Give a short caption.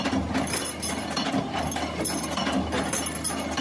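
Workshop machinery running: a steady low hum under a dense, irregular stream of mechanical clicks and clatter.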